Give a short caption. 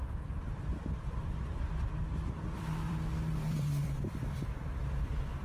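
Car driving slowly, heard from inside the cabin: a steady low rumble of engine and tyres with some wind on the microphone.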